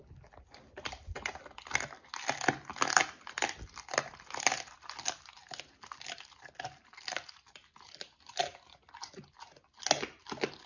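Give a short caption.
A Labrador–golden retriever mix chewing a dog treat.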